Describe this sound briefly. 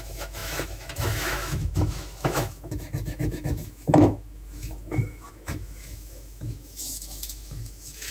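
Hand scrubbing inside a dishwasher with a sponge and cloth: continuous rubbing and scraping around the tub and filter sump, with several sharp knocks. Before the scrubbing begins there are a few separate knocks and a short quiet gap.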